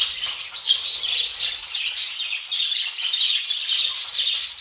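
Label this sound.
budgie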